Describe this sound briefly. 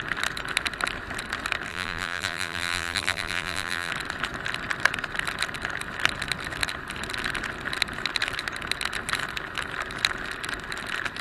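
Riding noise of a motorcycle at road speed in a downpour: a steady rush of wind and wet road, with a dense crackling patter of raindrops striking the action camera.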